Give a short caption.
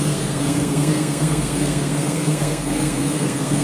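Mountain bike tyre spinning on a DIY cycling roller trainer while being pedalled.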